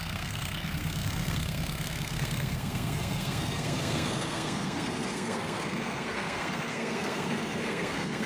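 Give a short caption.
A diesel-hauled passenger train passing at speed.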